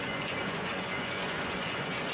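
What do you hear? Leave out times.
Feed pellet mill running steadily while pressing feed into pellets: a loud, even mechanical noise with a constant low hum and fine rapid ticking.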